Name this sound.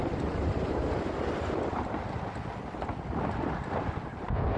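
wind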